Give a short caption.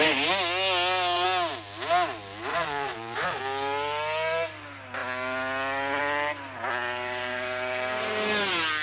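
Motorcycle engine accelerating hard.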